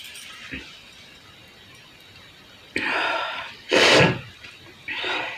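A person's breath, close to the microphone: a breathy sigh about halfway through, then a louder, sharper burst of breath, then a shorter breath near the end, with a few faint clicks before them.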